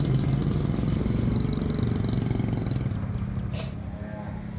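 A vehicle engine running with a steady low rumble that eases off about three seconds in to a quieter hum, with one sharp click near the end.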